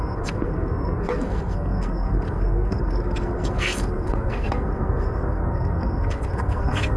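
Tennis rally on a hard court: a few sharp pops of racket strings striking the ball and the ball bouncing, the loudest about a second in, with shoe scuffs and footsteps on the court between shots.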